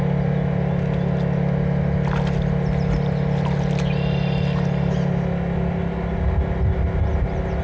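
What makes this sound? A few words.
RC boat motor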